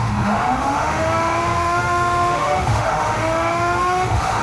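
Rally car engine, heard from inside the cabin, accelerating hard with the revs climbing. The revs drop at an upshift about three seconds in and again near the end.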